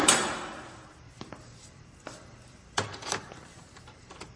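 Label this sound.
footsteps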